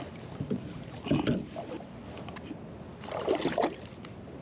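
Small striped bass splashing at the surface against the side of a kayak as it is grabbed by hand, in two short bursts: one about a second in with a low thump, and another about three and a half seconds in.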